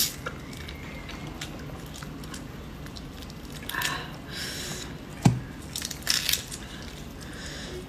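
Close-up eating sounds of red shrimp: a wet slurp right at the start, then the shells being twisted and peeled off by hand in short crackly, squishy bursts, with one sharp click a little past halfway.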